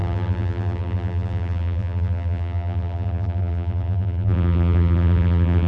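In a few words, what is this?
tractor engine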